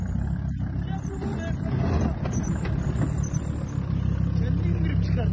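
Off-road SUV engine running steadily at low revs as the vehicle crawls down a muddy bank.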